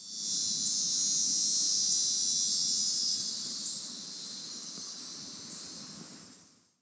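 Steady high-pitched chorus of insects, fading out over the last few seconds and cutting to silence shortly before the end.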